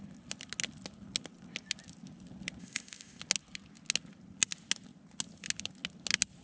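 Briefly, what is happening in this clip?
Wood fire burning in a steel fire ring, crackling with irregular sharp pops, over a steady low background rumble.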